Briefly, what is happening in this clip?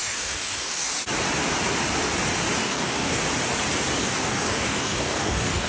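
Steady, loud rushing water with no pitch, like a mountain river or waterfall.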